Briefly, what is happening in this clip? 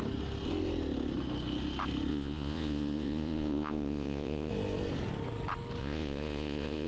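KTM 350 four-stroke motocross bike engine revving up and down over and over as it is ridden round a dirt track, heard from a camera strapped to the rider's chest.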